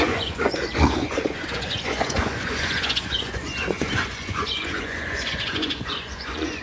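White shepherd dogs panting and shuffling about close to the phone, with fur brushing against the microphone.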